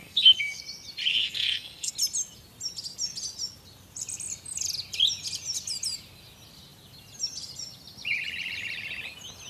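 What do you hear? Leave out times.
Songbirds singing: a steady stream of high chirps, quick repeated-note phrases and short trills with hardly a pause.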